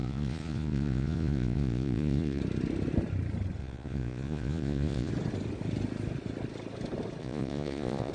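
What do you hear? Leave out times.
Motorcycle engine running while riding, with wind and road noise rushing over the microphone.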